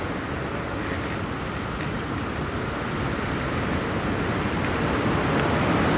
Utena, Lithuania, old willow tree in wind
I know this old willow tree from my teens. It was looking monstrous even then and now, after all years, the tree is starting to fall apart. Several gigantic branches are broken and lay on the ground. It's dangerous to stand under the willow in windy days because you don't know what branch will break and fall down. Maybe some day I will not find the willow standing, so today I have recorded it in the wind. Just placed small mics in the cracks in the bark....
16 May, 16:40